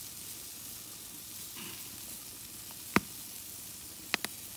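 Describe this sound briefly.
Chorizos sizzling on a grill over a wood fire.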